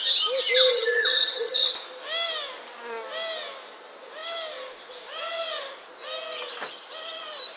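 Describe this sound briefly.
Outdoor animal chorus: many short, low calls that rise and fall, repeated over and over, with rows of quick high chirps above them.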